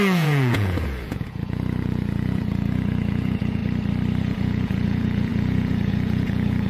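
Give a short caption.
Yamaha XSR900's inline three-cylinder engine running through a LeoVince twin-can aftermarket exhaust, revved in sharp throttle blips that rise and fall back quickly. The blips come in three groups.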